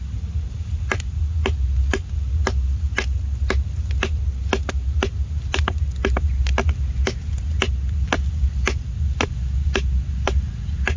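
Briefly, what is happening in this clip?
A blade chopping at a wooden stick in a run of short, sharp knocks.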